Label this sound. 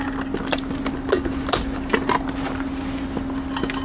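portable power station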